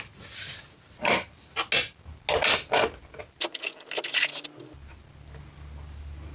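Aluminium channel fence being handled on a board: a short scrape, then a run of sharp knocks and clicks as it is shifted, lifted and set down, ending about four and a half seconds in.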